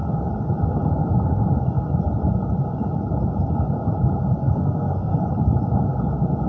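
Steady, muffled rushing of stream water recorded underwater, mostly a low rumble.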